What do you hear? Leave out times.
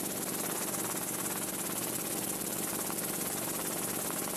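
Helicopter engine and rotor running steadily, heard from inside the cabin.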